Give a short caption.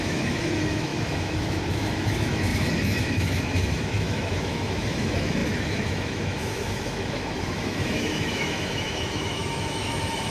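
Thalys high-speed electric trainset pulling into the station and slowing.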